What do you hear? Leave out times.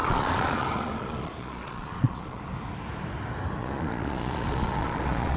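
Road traffic passing close by.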